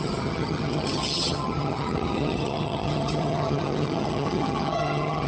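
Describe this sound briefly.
Bombardier Talent 2 electric multiple unit running into the platform and slowing, its motor whine falling in pitch over wheel and rail rumble.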